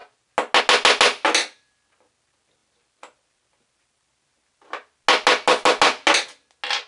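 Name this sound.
hammer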